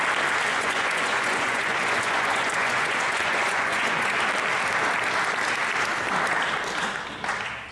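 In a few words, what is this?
applause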